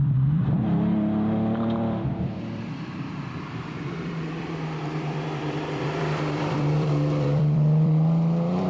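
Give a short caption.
1973 Valiant Charger E48's triple-carburettor 265 Hemi straight-six running hard under load. Its pitch rises and falls again and again as the car accelerates and backs off.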